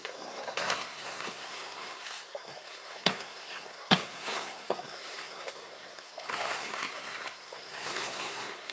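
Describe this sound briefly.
Knife chopping and cutting into fresh, watery banana plant stalks and leaves: sharp cuts and snaps at irregular intervals, with rustling and tearing of the big leaves in between.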